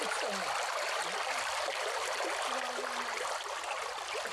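Shallow stream running fast over pebbles and stones, a steady rushing trickle close to the microphone.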